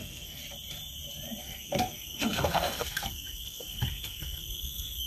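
Water sloshing and splashing in short irregular bouts, loudest about two seconds in, over a steady high-pitched chorus of insects.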